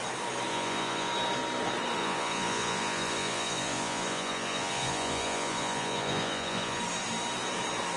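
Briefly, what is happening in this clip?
Dyson V8 cordless stick vacuum running on standard suction, a steady motor whine over the rush of air, as its floor head is pushed back and forth over carpet.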